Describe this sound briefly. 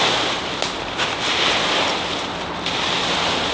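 Leaf rake sweeping through dry fallen leaves: a rustling scrape that swells and eases with each stroke.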